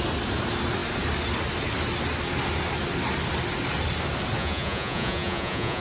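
Futura Millennium touchless car wash spraying high-pressure water jets against a car's body: a steady hiss of spray, with a faint steady hum of the wash machinery underneath.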